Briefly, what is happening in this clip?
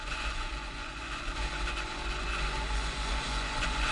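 Wind rush and the engine of a motorcycle cruising at road speed.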